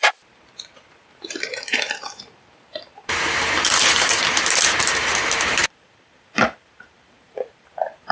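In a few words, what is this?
plastic wrap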